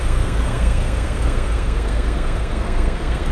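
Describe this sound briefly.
Steady city street traffic in the rain: a low engine rumble under an even hiss of rain and tyres on wet road.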